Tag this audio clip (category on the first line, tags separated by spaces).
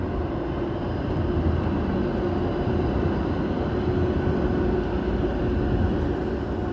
Soundscapes > Urban
tram tramway transportation vehicle